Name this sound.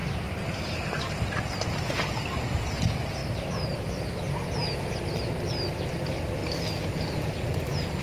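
bird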